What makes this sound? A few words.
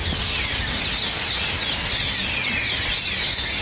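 bird flock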